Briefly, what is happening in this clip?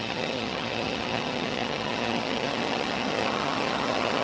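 DB class 101 electric locomotive standing at the platform, its cooling fans and electrics running with a steady hum and several steady whining tones.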